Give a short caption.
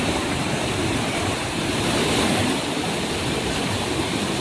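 Waterfall and rapids: white water crashing over rock cascades and boulders in a steady, loud rush of water noise.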